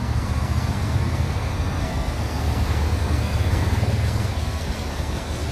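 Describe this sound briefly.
Road traffic noise: a steady wash of passing cars with a low rumble.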